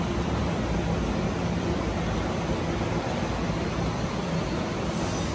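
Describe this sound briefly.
Glass tempering furnace line running: a steady, loud rushing noise from its large centrifugal quench blower, with a low hum underneath.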